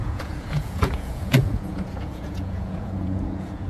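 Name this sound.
car boot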